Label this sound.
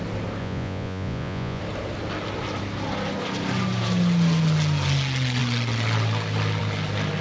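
propeller aircraft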